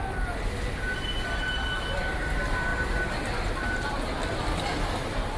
Taipei Main Station, Taiwan - Soundwalk
Taipei Main Station underground shopping street, from MRT station to underground shopping street, Sony PCM D50 + Soundman OKM II, Best with Headphone( SoundMap20130616- 1)
中正區 (Zhongzheng), 台北市 (Taipei City), 中華民國, 16 June 2013, ~16:00